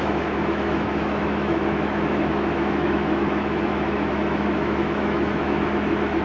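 上豪 IH-700 induction cooker running at its maximum power setting: the steady whirr of its cooling fan over a low electrical hum. The sound breaks off for an instant near the end.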